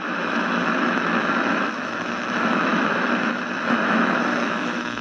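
Static hiss from a portable radio being tuned: a steady hiss with faint steady tones underneath, cutting off suddenly at the end.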